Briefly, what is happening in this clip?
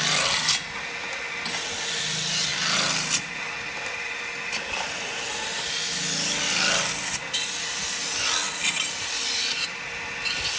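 CNC metal-spinning lathe forming a spinning sheet-metal disc with a roller tool.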